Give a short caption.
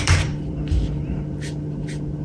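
Sponge dabber dabbing ink onto paper.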